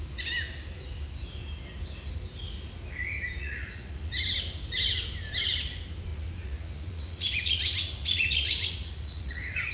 Brajani, Kastav, Blackird-forest
Blackbirds, cuckoo...
rec setup: X/Y Senhaiser mics via Marantz professional solid state recorder PMD660 @ 48000KHz, 16Bit
22 May 2003, 19:14